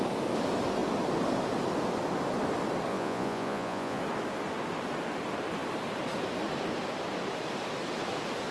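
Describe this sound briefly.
Sea surf breaking and washing up a sandy beach.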